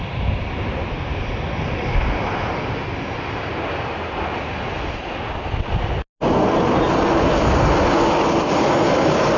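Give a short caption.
Airliner jet engines.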